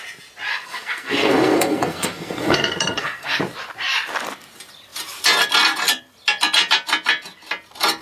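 Cast-iron sliding air damper on a wood-stove door worked back and forth by hand, metal grating on metal in a run of short scraping strokes through the second half. Before that, about one and a half seconds in, a dense scraping rub from the cast-iron parts being handled.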